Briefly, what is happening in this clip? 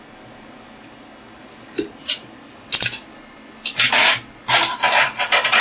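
Light clicks and scrapes of fly-tying tools and thread being handled while the finishing knot is tied off on the fly: a few isolated clicks.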